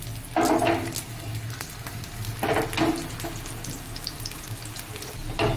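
Oil sizzling under a stuffed paratha frying on a hot tawa: a faint steady sizzle broken by several sharp spits and crackles.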